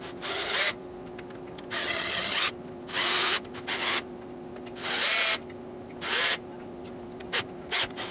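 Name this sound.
cordless drill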